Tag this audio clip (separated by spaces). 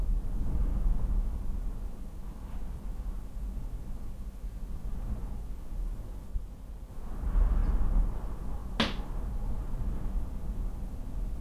weather wind whistling gusts storm window rattling